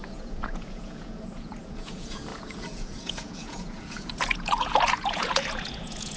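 Stand-up paddleboard paddle strokes through calm lake water: the blade dipping, pulling and lifting out with splashes and drips, the busiest splashing about four and a half seconds in.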